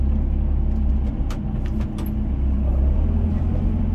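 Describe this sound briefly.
Doosan DX55 mini excavator's diesel engine running steadily, heard from the operator's cab, its low note shifting several times as the hydraulic arm and bucket work. A few sharp knocks come from the bucket in the rubble.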